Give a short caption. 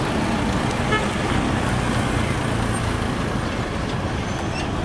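Diesel engine of a Mercedes-Benz Axor box truck pulling away and driving past.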